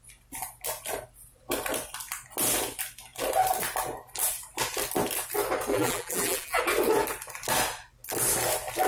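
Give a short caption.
Scissors snipping and slicing through packing tape on a taped cardboard box, mixed with the crinkle and scrape of the tape and cardboard as the box is handled and turned. The sounds come in irregular rustling bursts and short clicks.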